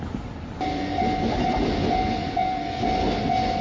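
Railway level-crossing warning bell ringing, a steady repeated ding about twice a second, starting abruptly about a second in: the signal that a train is approaching and the barrier is about to come down.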